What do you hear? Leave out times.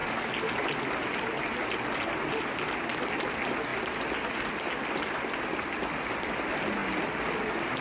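Audience applauding steadily, many hands clapping at once in a dense, unbroken wash.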